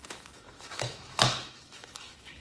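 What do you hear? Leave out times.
Paper plant wrapping crinkling and rustling as a taped-on tag is picked at and peeled off.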